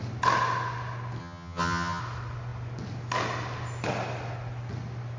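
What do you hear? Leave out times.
A pickleball rally.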